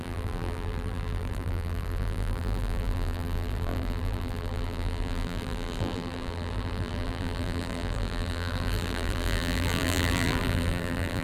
amsterdam, runstraat
morning atmosphere at a small shopping street in the city center
city scapes international - social ambiences and topographic field recordings
Amsterdam, The Netherlands, 11 July 2010